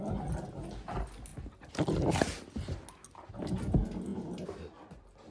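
An adult dog and a five-month-old puppy play-fighting, their rough-housing noises coming in rough bursts with louder peaks about two and four seconds in.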